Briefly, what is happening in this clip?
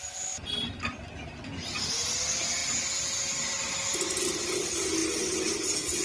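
Steady hiss of background noise with many small scattered metal clicks and taps as a steel boring fixture and its threaded rod are handled and fitted into a JCB bucket pin boss.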